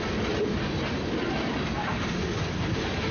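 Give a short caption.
CSX freight train's boxcars and open-top gondolas rolling past at close range, their steel wheels clattering steadily on the rails.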